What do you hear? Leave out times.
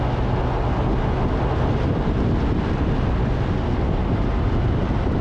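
A car on the move: steady engine and road noise, with wind buffeting the microphone and the engine note drifting slightly.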